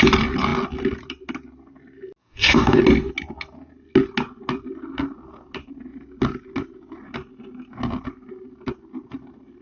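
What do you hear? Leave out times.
Beyblade spinning tops whirring across a plastic dish stadium.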